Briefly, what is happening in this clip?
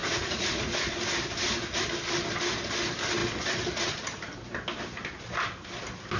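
White cabbage being shredded on a handheld mandoline-style shredder into a plastic bowl.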